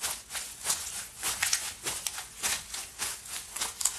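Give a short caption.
Footsteps crunching through dry fallen leaves.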